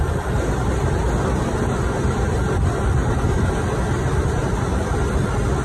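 Steady low rumble and hiss of a Garland Xpress clamshell grill's gas burners firing on propane.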